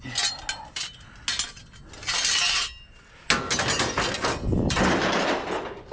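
Scrap metal clanking and clattering as pieces are handled and tossed onto a pile, with a sharp clang about three and a half seconds in followed by a couple of seconds of continuous rattling.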